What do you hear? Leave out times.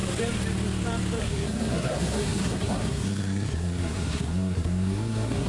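A loud, steady low rumble with indistinct voices, no words clear enough to make out.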